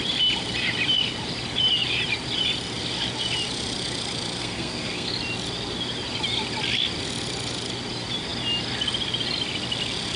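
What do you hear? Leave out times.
A steady high insect trill.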